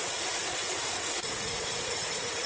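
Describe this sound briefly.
Horizontal band sawmill running, its blade sawing lengthwise through a large green ironwood log: a steady, mostly high-pitched noise.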